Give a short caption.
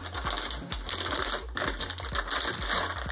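Clear plastic wrapping rustling and crinkling in a quick, irregular run of small crackles as it is pulled off a small boxed device.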